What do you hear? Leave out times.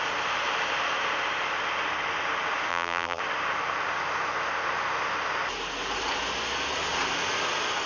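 Dump truck's diesel engine running while its raised bed tips out a load of dirt and rocks, with the sliding load making a steady rushing noise.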